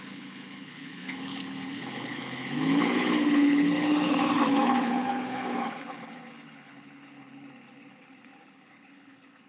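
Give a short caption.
Porsche 996 Carrera 4S flat-six with sport exhaust running just after starting.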